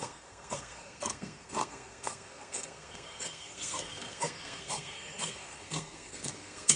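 Large steel tailor's shears cutting through coat fabric: a steady run of snips, about two a second, with one sharper click about six and a half seconds in.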